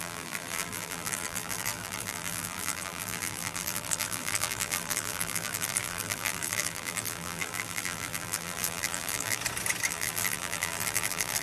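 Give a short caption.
Nissan Di direct-injection diesel engine idling, with dense rapid ticking over a steady low hum.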